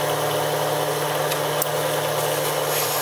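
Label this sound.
metal lathe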